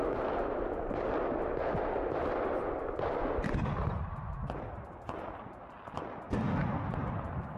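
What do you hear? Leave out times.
Fireworks.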